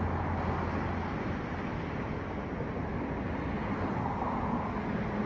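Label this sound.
traffic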